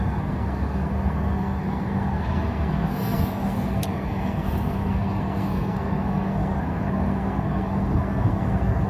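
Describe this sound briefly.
Locomotive approaching slowly along the track, its machinery giving a steady low hum.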